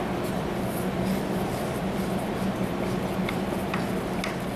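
Steady low hum, with a few faint light clicks near the end as screws and a screwdriver are worked against a plastic power hub on a metal chair frame.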